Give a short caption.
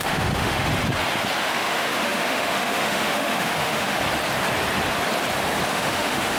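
River water rushing over shallow rapids.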